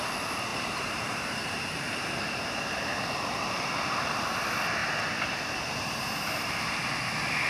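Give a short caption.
Steady outdoor background noise.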